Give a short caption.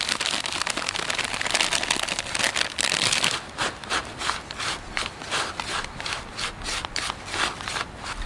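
Foil groundbait packets crinkling and dry crumbly groundbait pouring into a plastic bowl.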